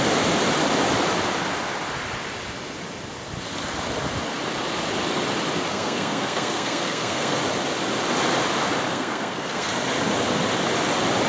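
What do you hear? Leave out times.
Ocean waves breaking and washing up onto a pebble-and-sand beach.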